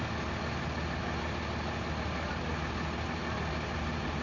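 Parked tour buses' diesel engines idling, a steady low rumble.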